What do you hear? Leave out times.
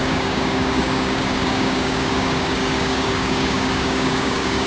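Steady rushing white noise of a waterfall's tumbling water, with two steady low hum tones running through it.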